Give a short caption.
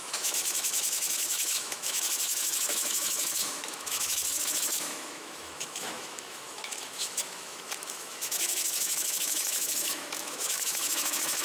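Hand sanding on the flat of a steel cleaver blade cut from a saw blade.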